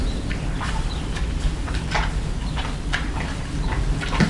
Buchet, Deutschland - Zwei Pferde im Stall / Two horses in the shed
Zwei Pferde kratzen sich gegenseitig mit den Zähnen den Rücken.
Two horses scratching each others back with their teeth.